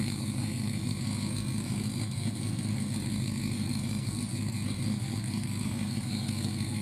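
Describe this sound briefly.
A 2004 Chevy Tahoe's 5.3-litre V8, fitted with a Texas Speed & Performance stage 2 truck cam (212/218 duration, .600 lift, 112 LSA), idling steadily while it warms up after a cold start.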